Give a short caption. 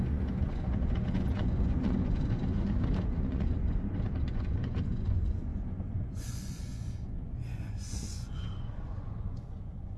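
Road noise inside a moving car's cabin.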